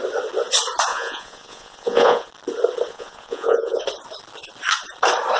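Paper and card handled on a craft mat: faint rustling with several soft taps and clicks, the sharpest about one and a half seconds in.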